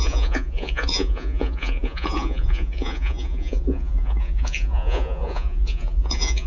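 Close-up chewing and mouth sounds of a person eating wok-fried rice with meat and vegetables, with scattered soft clicks of a spoon against the plate, over a steady low hum.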